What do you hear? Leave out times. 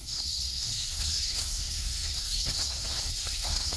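Steady high-pitched chorus of insects, over a low rumble on the microphone. A few light crunches and ticks of steps in dry leaf litter come and go.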